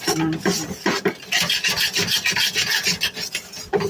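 Wire whisk scraping against the inside of a metal pot in quick, even strokes, several a second, stirring a thick flour-and-chicken-stock mixture as it thickens into pie filling.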